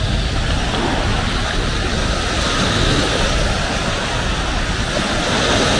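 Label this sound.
sea waves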